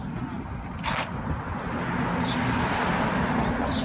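Outdoor street noise that swells over the last two seconds, with a single knock about a second in.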